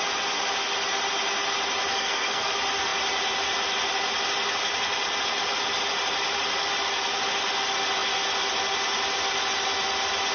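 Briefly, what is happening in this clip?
Rotabroach Element 30 850 W magnetic drill's motor running steadily under load, with a steady whine, as its oil-lubricated annular cutter bores through a steel guide rail.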